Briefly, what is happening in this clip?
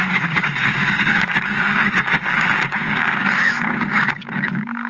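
On-board sound of a radio-controlled car's motor running hard, its pitch rising and falling with the throttle, as it drives through shallow water and over dirt and sand, throwing up spray.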